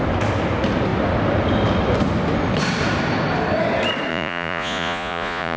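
Tchoukball play in a sports hall: a few sharp ball impacts, the loudest about two and a half seconds in, and short squeaks of shoes on the court over a steady loud din.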